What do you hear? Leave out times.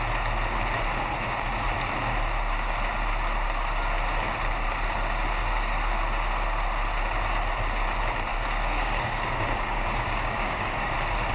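B-Mod dirt-track race car's engine heard from inside the cockpit, running loud and steady.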